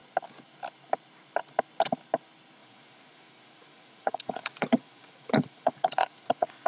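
Computer mouse clicks and scroll-wheel notches: scattered light, sharp clicks in two groups with a pause of about two seconds between them. A faint steady hum runs underneath.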